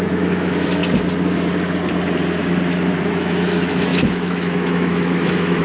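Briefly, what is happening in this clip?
A motor on the boat running steadily with a low hum and its overtones, broken by a few sharp knocks.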